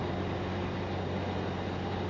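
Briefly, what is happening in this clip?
Diesel engine of a Peterbilt 362 cabover semi truck running steadily under way at cruising speed, a constant low drone with road noise and no change in pitch.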